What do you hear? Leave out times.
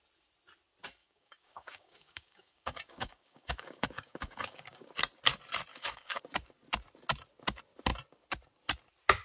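Machete chopping bamboo.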